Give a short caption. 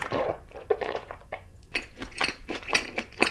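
Close-miked biting and crunchy chewing of a chocolate-coated bar.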